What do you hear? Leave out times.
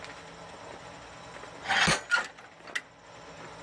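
Scattered metal clanks and clinks of steel bar stock and tools being handled at the forge.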